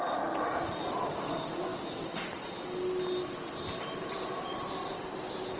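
Yucatán black howler monkeys calling, a rough chorus that fades about half a second in. Under it runs a steady, pulsing chorus of night insects and crickets.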